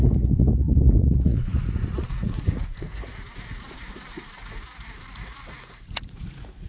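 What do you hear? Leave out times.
Wind rumbling on the microphone in gusts while fishing gear is handled in a small boat.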